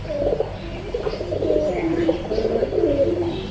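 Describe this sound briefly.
Doves cooing on and on, several low calls overlapping, with small birds giving short high chirps now and then.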